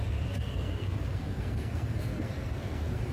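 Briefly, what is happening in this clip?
Street traffic: a steady low rumble of vehicle engines running close by.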